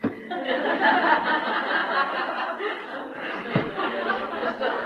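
An audience of many people laughing together, starting abruptly after a moment of silence and going on at a steady level.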